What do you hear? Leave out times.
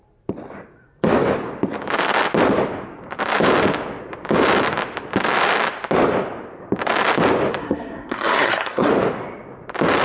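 Consumer fireworks battery (cake) firing: a couple of small pops.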